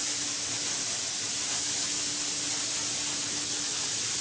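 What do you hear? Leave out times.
Automatic shoe-outsole spraying machine running, its compressed-air spray guns giving a steady hiss.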